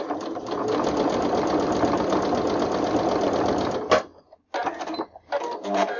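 Singer electric sewing machine stitching a seam through cotton quilt pieces in a steady run of rapid, even stitches that stops about four seconds in, followed by two short spurts near the end.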